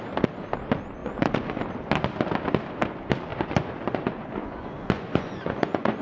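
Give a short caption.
Aerial fireworks shells bursting in quick succession: many sharp bangs over a continuous crackle.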